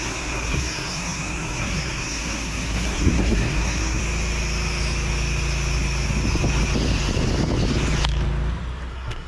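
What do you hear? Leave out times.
8 gpm pressure washer spraying: a steady hiss of water from the wand as the house siding is rinsed, over the constant drone of its engine.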